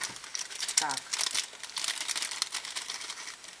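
Clear plastic bag crinkling in rapid crackles as it is handled and opened, dying away shortly before the end.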